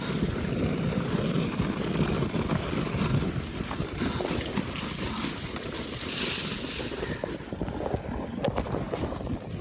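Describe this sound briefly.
Wind buffeting a phone's microphone during a fast sled ride down snow, over a steady rumble from the sled running over the snow.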